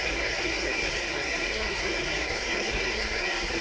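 A steady low hiss with a faint constant hum underneath.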